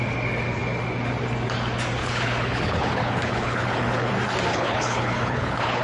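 Ice hockey play heard from the stands of an indoor rink: a scatter of sharp clacks from sticks and puck, over a steady low hum, with scattered voices.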